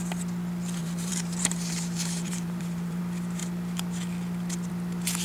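Printed paper being handled and folded by hand, with a few short crinkles and taps, over a steady low hum.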